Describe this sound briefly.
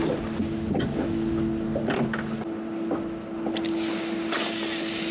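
Bow-mounted electric trolling motor humming steadily.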